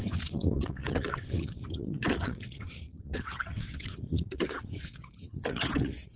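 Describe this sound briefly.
Shallow seawater splashing and sloshing with irregular sharp clicks, as freshly gathered mussels and oysters are rinsed by hand.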